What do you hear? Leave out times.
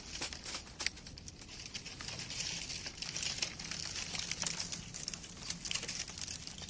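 Dry palm fronds rustling and crackling as hands push through and pull at them, full of small snaps and clicks.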